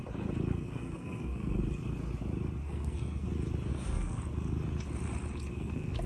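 Domestic cat purring close to the microphone, a steady low rumble.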